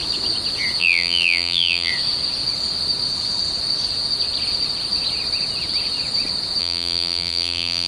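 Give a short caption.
Insects keep up a steady, high-pitched trill.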